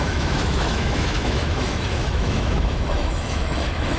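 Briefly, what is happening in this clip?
Freight train of tank cars and open gondola wagons rolling past, steel wheels clattering on the rails over a steady, heavy rumble.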